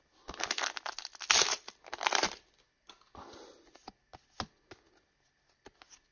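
A trading-card booster pack being torn open: a few noisy rips and crinkles of the wrapper about half a second in. Then faint clicks and snaps as the cards are handled and fanned through.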